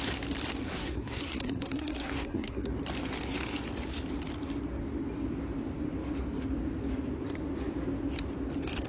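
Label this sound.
paper bag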